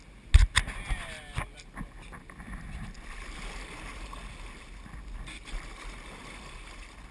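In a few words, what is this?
raft on water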